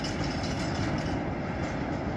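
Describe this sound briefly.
Freight train of loaded hopper wagons rolling through, wheels clattering over rail joints with a steady clickety-clack and rumble.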